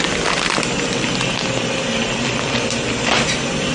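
Plastic instant-seasoning packets being handled: scattered light crackles and clicks over a steady low hum.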